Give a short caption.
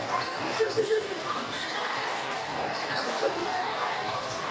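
Basketball game on a hardwood court in a large echoing hall: the ball bouncing as it is dribbled and players' and spectators' voices.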